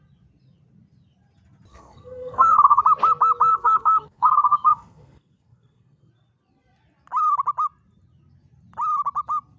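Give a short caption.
Zebra dove (perkutut) cooing.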